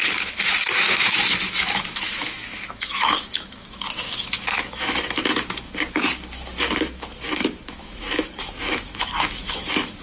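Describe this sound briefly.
Close-up crunching and chewing of shaved, refrozen ice, with dense crackling bites throughout.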